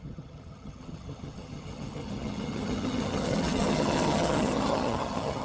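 A small work train, a yellow self-propelled track maintenance vehicle with a flat wagon, passing close by on the rails. It grows louder to a peak about three and a half seconds in, then fades as it moves away.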